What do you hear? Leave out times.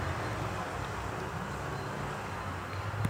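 Steady low rumble and hiss of background noise, slowly fading.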